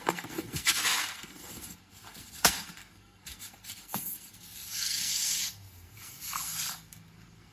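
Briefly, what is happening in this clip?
Slime and its fillings being squeezed out of piping bags and balloons and handled. The sound comes as several bursts of crackly, scraping handling noise with sharp clicks, with quieter gaps between them.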